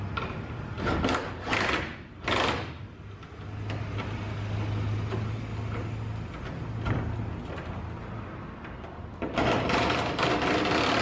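Cordless power drill running in three short bursts a second or two in, then in one longer run of about two seconds near the end, working on the trailer door's aluminium sheet.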